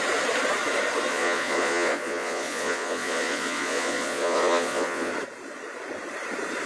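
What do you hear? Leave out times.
Caterpillar 320CL hydraulic excavator running steadily under load while digging: engine and hydraulics making a dense, continuous drone.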